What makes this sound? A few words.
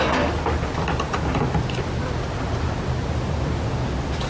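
battery clamp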